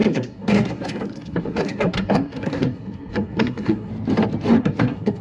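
Irregular clattering and knocking of a metal window regulator being worked into a car door's inner panel, a quick run of sharp knocks and clicks as it bumps against the door shell.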